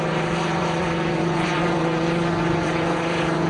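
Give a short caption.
Helio Courier single-engine propeller airplane climbing overhead after takeoff, its piston engine and propeller running with a steady pitched hum that grows slightly louder.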